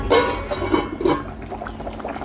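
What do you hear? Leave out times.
Fish curry simmering in a pot with a faint liquid bubbling.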